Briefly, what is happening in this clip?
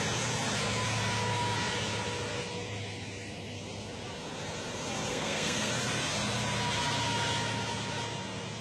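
A column of PT-91M Pendekar main battle tanks driving past one after another.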